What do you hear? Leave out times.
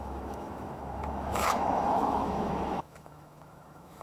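Pencil scratching lines across an MDF board along a plastic speed square, with taps and knocks of the square being set down and moved.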